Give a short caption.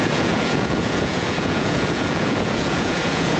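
Motor vehicle running along under way, its engine note drifting slightly up and down beneath heavy wind noise on the microphone.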